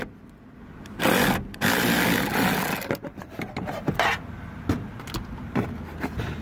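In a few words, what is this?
cordless drill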